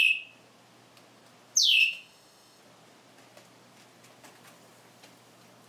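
African grey parrot giving two loud whistles, less than two seconds apart, each a quick slide down in pitch.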